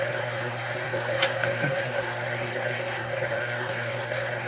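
Steady machine hum with fixed tones, and a single light click about one and a half seconds in.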